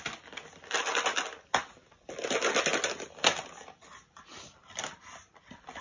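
Dry dog kibble rattling and shifting in plastic bins as they are lifted and set down on the floor: two longer rattles about half a second in and near the middle, with a few sharp knocks of the bins.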